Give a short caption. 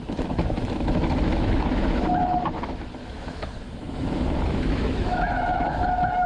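Ibis Ripmo AF mountain bike rolling fast down a dirt singletrack, its tyres and frame giving a continuous rattling rumble.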